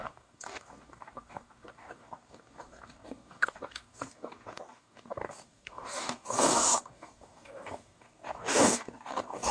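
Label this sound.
eating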